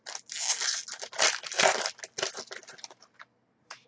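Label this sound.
card pack wrapper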